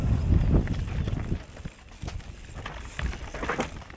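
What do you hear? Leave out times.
Mountain bike riding over rough trail: a quick run of knocks and rattles from tyres and frame over rocks and roots, over a heavy rumble of wind on the microphone.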